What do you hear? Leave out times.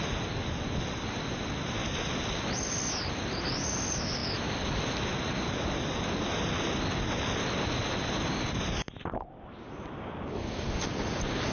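Brown whitewater rapids at high water rushing and splashing around a kayak and paddle, loud and continuous.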